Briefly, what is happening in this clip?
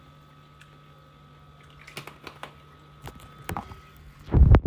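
Liquid poured into a ceramic mug.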